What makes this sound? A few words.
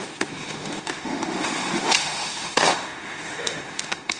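skateboard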